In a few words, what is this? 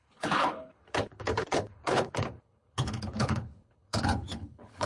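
pressure washer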